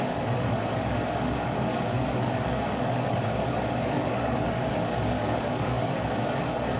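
Kerosene pressure stove (Primus-type burner) burning at full flame, giving a steady, even rushing noise that does not change.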